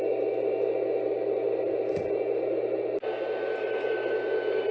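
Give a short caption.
Lionel O-gauge Union Pacific Veranda gas-turbine locomotive model running, its onboard sound system giving a loud, steady turbine roar with a low hum.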